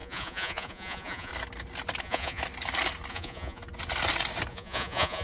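Black plastic mailer bag crinkling and rustling as it is pulled open by hand and a cardboard box is drawn out of it, in an irregular run of crackles and clicks.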